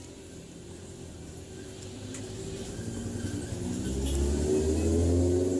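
A motor vehicle's engine running and growing louder as it approaches, loudest near the end before it starts to fade.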